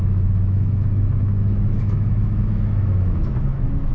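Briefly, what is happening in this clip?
2004 MAN 12.223 SLF city bus's 6.9-litre turbo diesel engine, heard from the driver's cab, pulling the bus away and accelerating.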